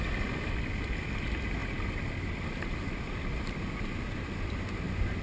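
Sea kayak being paddled through calm water: faint water sounds from the paddle and hull under a steady low rumble, with a faint steady hum.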